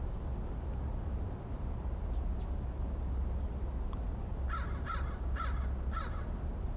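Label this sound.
crow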